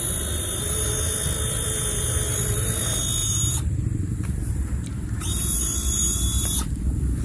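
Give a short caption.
Small electric motors and gearboxes of scale RC crawler trucks running as they crawl through grass, over a steady low rumble with high steady tones.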